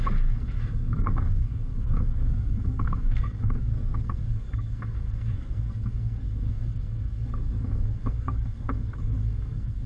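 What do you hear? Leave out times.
A car driving slowly on a dirt and gravel road, heard from the vehicle.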